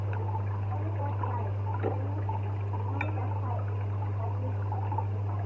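Steady low hum under a continuous trickling, bubbling water sound, with one sharp clink of a metal fork on a ceramic bowl about three seconds in.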